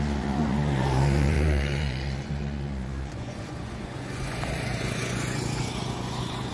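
A small hatchback car driving slowly past close by, its low engine hum dying away about three seconds in, leaving a steady hum of distant street traffic.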